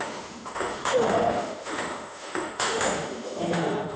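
Celluloid-type table tennis balls clicking in a fast multiball forehand drill, several sharp strikes a second as balls are fed, bounce on the table and are hit by the bat. Voices are heard alongside.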